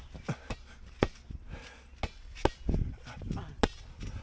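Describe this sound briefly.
Irregular thumps of people bouncing barefoot on a trampoline mat and hitting a large inflatable ball back and forth.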